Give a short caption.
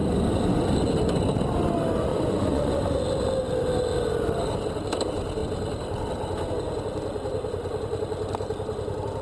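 Motorcycle engine and wind noise heard from the rider's seat as the bike slows.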